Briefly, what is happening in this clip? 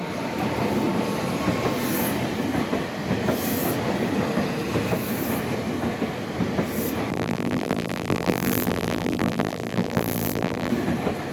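Meitetsu electric trains passing through the station, one a 2200 series.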